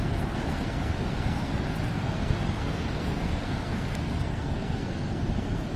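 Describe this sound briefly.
Steady rush of falling water from Niagara's Horseshoe Falls, an even noise that holds constant with no breaks or distinct events.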